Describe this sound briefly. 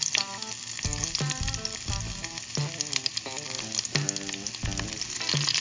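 Chopped vegetables (shallots, dried red chiles, mushrooms, bell peppers) sizzling in hot oil in a Dutch oven as they are stirred.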